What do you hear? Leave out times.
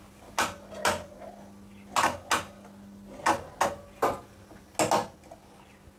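Relays in a 5 kVA automatic voltage stabilizer clicking one after another as the input voltage is raised and the unit switches between transformer taps.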